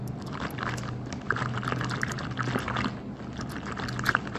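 Wire whisk beating thick yogurt and cream in a plastic tub: faint, quick, irregular wet slapping and clicking.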